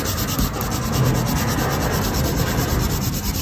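Wax crayon scribbling on paper in quick back-and-forth strokes, a faint continuous rubbing.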